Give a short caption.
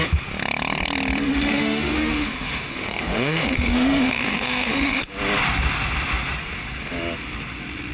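Motocross dirt bike engine revving hard, its pitch climbing again and again through the gears, over steady wind rush on a helmet-mounted camera, with a few sharp knocks.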